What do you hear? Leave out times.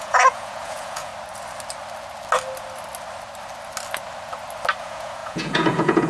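Metal monitor-mount bracket parts and hand tools clinking and tapping as they are handled and set down on a wooden workbench.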